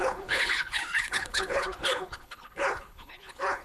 Psarskie village near Srem, railroad tracks - kids chasing hens
as soon as we showed up with the recorders, two kids ran out of the house, chasing their hens for fear we would steal or hurt the animals. the zoom recorders look quite scary, a bit like electroshock guns. both kids and the dog got really nervous.
Śrem, Poland, 8 April 2012, ~15:00